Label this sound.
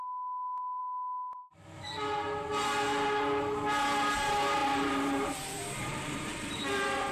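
train horn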